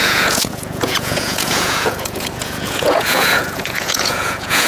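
Handling noise on a kayak: sharp clicks and knocks, with short spells of crinkling from a clear plastic pouch being handled, near the start, around the middle and near the end.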